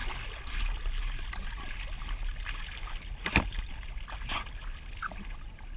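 Pool water splashing and trickling as two German shepherds swim and paddle close by, with scattered sharp little splashes and one louder splash near the middle.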